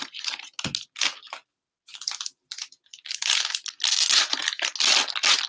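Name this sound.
card pack wrapper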